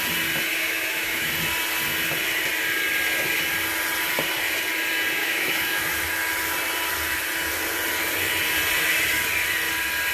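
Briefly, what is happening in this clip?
Hoover Linx cordless stick vacuum running steadily while pushed over a hard floor: an even motor whine over rushing air.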